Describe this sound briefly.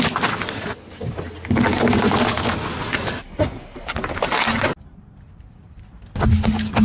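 A string of separate crushing sounds as a car tyre rolls over small objects on asphalt.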